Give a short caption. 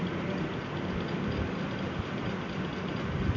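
Steady mechanical drone with hiss, even and unchanging throughout.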